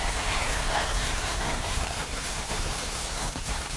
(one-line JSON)
{"title": "ramassage de fleur de sel loi", "description": "enregistré lor du tournage fleur de sel darnaud selignac", "latitude": "46.22", "longitude": "-1.44", "altitude": "1", "timezone": "Europe/Berlin"}